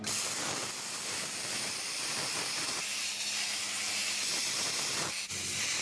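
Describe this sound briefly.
Electric arc welding on gas-bottle steel: three long bursts of crackling hiss as the arc burns.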